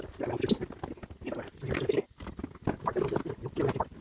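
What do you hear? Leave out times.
Plastic interior panel of a refrigerator being handled and fitted back into place: irregular clicks, knocks and scraping of plastic on plastic.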